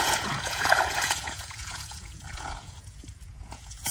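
Water splashing and dripping as people wade through shallow river water with a dripping cast net, loudest in the first second and a half and then fading.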